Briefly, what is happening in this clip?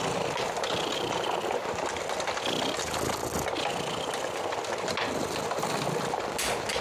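Wood fire crackling, with a steady bed of crackle and scattered sharp pops.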